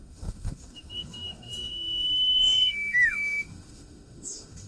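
Iora (cipoh) singing: a few short whistles, then a long, steady high whistle about a second in that steps down to a lower held note and ends in a falling slur around three seconds in, with a few brief high sweeping notes.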